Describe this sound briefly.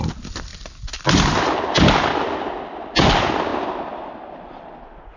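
Three gunshots from a hunting gun.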